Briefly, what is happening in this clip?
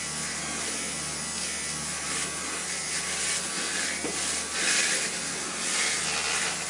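Small battery-powered facial cleansing brush giving a faint, steady buzz as it is worked over a foam-covered face.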